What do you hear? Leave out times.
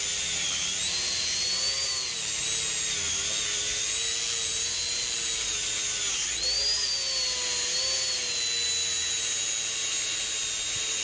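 Handheld electric angle grinder running continuously as its disc cuts along the edges of a fiberglass loster mold. Its high whine sags in pitch several times as the disc bites into the material, and climbs back when it runs freer.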